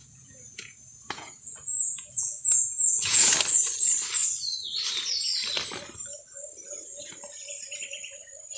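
A small bird singing two quick runs of high chirping notes, each stepping down in pitch. Two brief rustles come close to the microphone in the middle.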